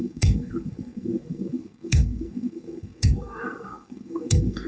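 Four sharp, separate keystrokes on a laptop keyboard, about a second apart, over quiet room tone.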